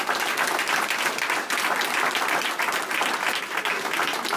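Audience applause: a roomful of people clapping steadily.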